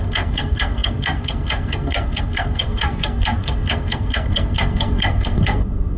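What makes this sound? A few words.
oven timer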